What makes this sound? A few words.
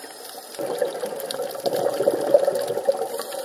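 scuba bubbles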